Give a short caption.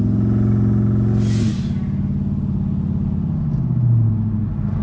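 Small-block Chevy V8 in a 1977 Chevy C10, exhausting through Flowmaster Hushpower HP-2 mufflers, heard from inside the cab. It runs steadily at low speed.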